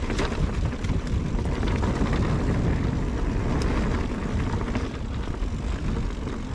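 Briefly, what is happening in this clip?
Wind rumbling on the microphone and a mountain bike's tyres rolling over a dirt trail, with scattered sharp knocks and rattles from the bike over rough ground.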